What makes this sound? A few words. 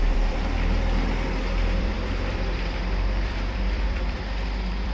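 traffic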